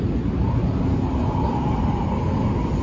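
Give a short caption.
Ex-Tokyo Metro 6000 series electric commuter train rolling slowly past along the platform: a steady low rumble of wheels and running gear.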